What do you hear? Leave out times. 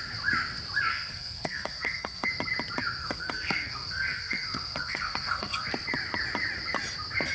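Cleaver chopping garlic and chilies on a wooden stump block in rapid, steady knocks. Behind it are a steady high-pitched insect drone and birds calling over and over.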